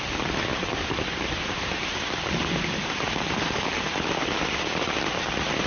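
Rain pattering steadily on an umbrella held overhead, a dense run of small drop impacts.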